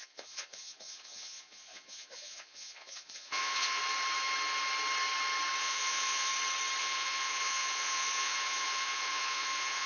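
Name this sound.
bandsaw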